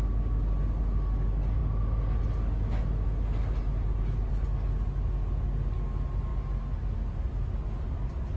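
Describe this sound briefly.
Volvo B7TL double-decker bus on the move, heard from the upper deck: its straight-six diesel and the road give a steady low rumble.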